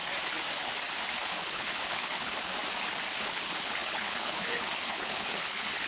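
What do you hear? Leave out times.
Fountain water falling and splashing steadily in a loud, dense hiss.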